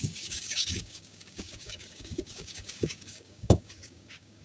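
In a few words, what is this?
plastic bag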